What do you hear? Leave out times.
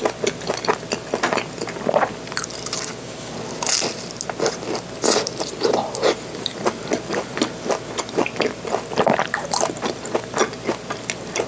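Close-miked biting and chewing of a mandarin orange danish, its flaky pastry crackling and crunching in irregular bites throughout.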